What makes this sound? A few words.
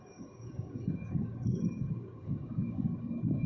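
wind noise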